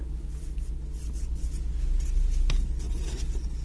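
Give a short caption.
Thin plywood puzzle pieces handled and scraped together.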